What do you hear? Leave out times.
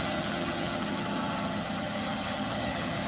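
Claas Lexion combine harvester running steadily under load while harvesting rapeseed: a constant, loud machine drone.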